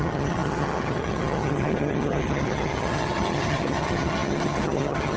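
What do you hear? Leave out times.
Large crawler bulldozer's diesel engine running, with mechanical clatter.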